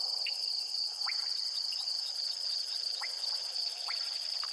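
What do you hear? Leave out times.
Night insect chorus: a steady, high-pitched pulsing trill that does not let up.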